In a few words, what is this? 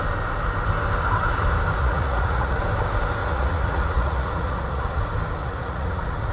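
motorcycle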